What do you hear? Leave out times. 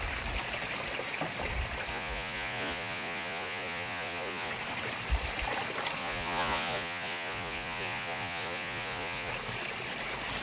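Shallow stream running over rocks, with water trickling and splashing as dishes and spoons are rinsed in it. A few sharp clinks of utensils.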